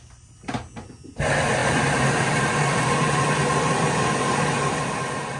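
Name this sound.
washing machine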